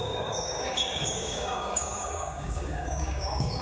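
Indoor futsal game: the ball thudding off feet and the hall floor amid players' footsteps and distant voices, echoing in a large sports hall.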